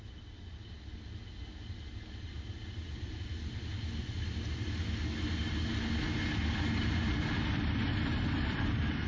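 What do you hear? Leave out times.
DB Class 110 electric locomotive hauling a regional passenger train past at close range.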